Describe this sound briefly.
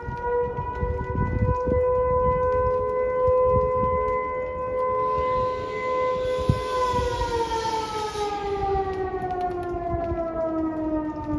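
Motor-driven fire siren sounding its noon blast.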